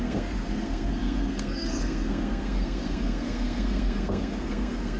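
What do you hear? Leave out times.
Steady low background rumble, with a few light knocks of a serving utensil.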